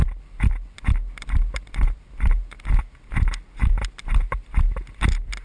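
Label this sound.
horse hooves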